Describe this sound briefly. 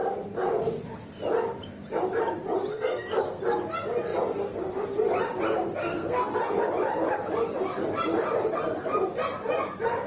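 Many shelter dogs barking, yipping and whining at once from the kennels, an unbroken chorus of overlapping voices with short high whines rising above it now and then.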